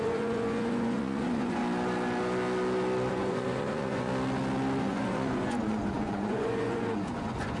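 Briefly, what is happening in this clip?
Rally car engine heard from inside the cockpit, run hard in the high revs.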